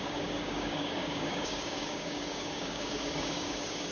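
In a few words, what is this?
spray gun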